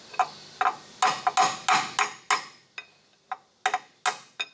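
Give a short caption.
Repeated sharp metallic taps and clinks, each with a short ring, as a gear shaft and its bearings are tapped into the bores of a lathe headstock casting.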